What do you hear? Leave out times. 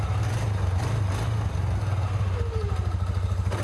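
2009 Polaris Sportsman 550 XP ATV's single-cylinder engine starting and running steadily, with a few faint clicks. It is on a test run after a new drive clutch spring was fitted to cure lurching at idle.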